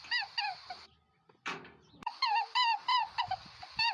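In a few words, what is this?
animal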